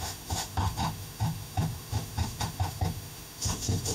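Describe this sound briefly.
Wooden spoon stirring and scraping caramelizing sugar in a metal saucepan: short scraping strokes at an irregular pace, a few of them louder.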